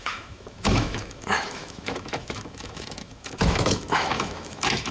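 Plastic knocks and clicks of a double-pole circuit breaker being worked loose from the panel by hand: two sharp knocks, about a second in and again nearly three seconds later, with fainter clicks between.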